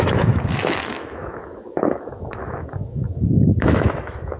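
Fireworks going off: a quick cluster of sharp bangs with crackling, then single louder bangs about two seconds in and again near four seconds.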